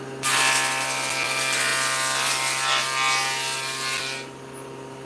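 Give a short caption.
Table saw motor running with a steady hum.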